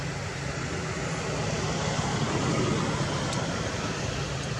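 Steady low rumbling background noise that swells slightly about two seconds in.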